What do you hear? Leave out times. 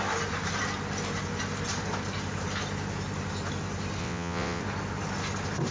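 Diesel engine of a CAT 340F high-reach demolition excavator running steadily while its attachment breaks up concrete.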